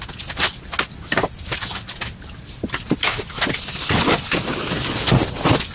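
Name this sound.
lighter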